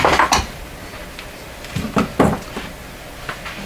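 Objects being handled and set down on a wooden workbench: a quick cluster of knocks and clatter at the start and another about two seconds in.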